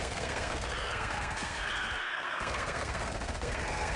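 Rapid, sustained gunfire from a film soundtrack, one shot after another with no break, like a machine gun firing continuously.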